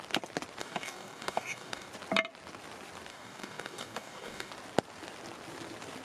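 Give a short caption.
Hatchet chopping at the edge of a split wooden shingle stood on a chopping block, trimming off the sapwood.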